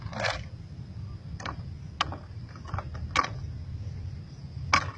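Scattered sharp clicks and light taps of a plastic-bottle bird trap being handled and set on dry ground, about six of them with the first a little longer, over a faint steady high tone.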